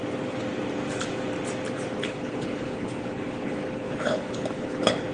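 Light clicks and clinks of fingers and a spoon against a ceramic bowl during eating by hand, the sharpest clink about four and a half seconds in, over a steady hum.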